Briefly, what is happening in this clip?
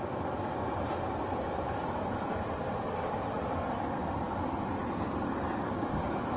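A steady low rumbling noise that holds even throughout, with no distinct events in it.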